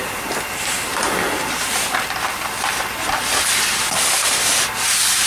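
Paper and cardboard rubbing and rustling as a vinyl record in its paper inner sleeve is slid out of a gatefold cardboard jacket, growing louder over the second half, with a few small clicks.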